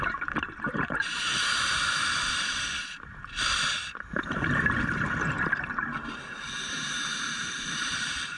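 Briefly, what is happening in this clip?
Scuba diver breathing through a regulator underwater.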